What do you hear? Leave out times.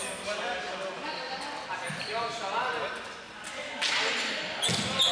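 Players' voices and calls echoing in a large sports hall, with balls bouncing on the court floor and several sharp thuds.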